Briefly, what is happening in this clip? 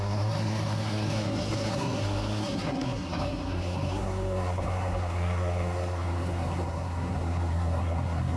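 JCB backhoe loader's diesel engine running steadily while it pushes soil with its front loader bucket. The engine note steps to a different pitch a few times.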